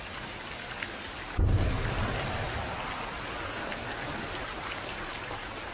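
A single deep firework boom about one and a half seconds in, with a low rumble that rolls away over about a second, against a steady hiss.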